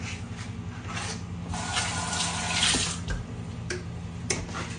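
Light clicks and handling noise as a fish is set into a stainless-steel fish-cooker pan, with a brief hiss about two seconds in, over a steady low hum.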